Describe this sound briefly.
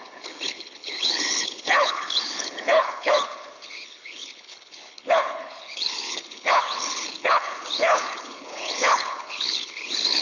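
Shetland sheepdog barking over and over while it chases, short sharp barks often coming two or three in quick succession, over the steady high hiss of the small RC car running across the grass.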